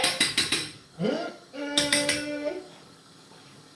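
A metal utensil clinking against a pan several times in quick succession in the first second, and again about two seconds in, with a man's short laugh and a held, hummed 'mm' as he tastes the food.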